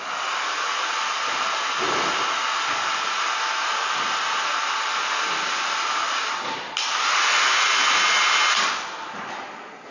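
Handheld hair dryer blowing steadily for about seven seconds. A click follows, and it runs louder and higher for about two seconds before it stops.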